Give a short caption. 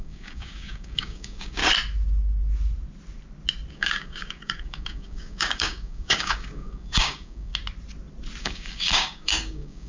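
Blow Mini 2003 8mm pistol being handled: about a dozen sharp metallic clicks and clacks from its slide and action, some in quick pairs, with no shots fired.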